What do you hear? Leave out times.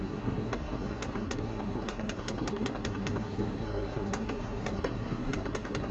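Computer keyboard keys pressed one at a time, faintly and at an uneven pace.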